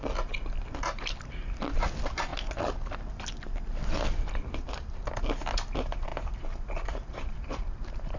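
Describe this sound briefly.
Close-up eating sounds: biting and chewing of fried chicken fingers and fries, with irregular crunches and wet mouth noises.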